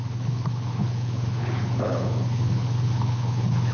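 Steady low electrical hum, as from a public-address system, with a few faint short sounds on top.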